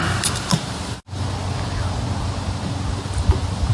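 A can of UCC canned coffee being cracked open by its pull tab: a short hiss, then two sharp clicks within the first second, the second one the loudest. After that there is quieter handling of the can.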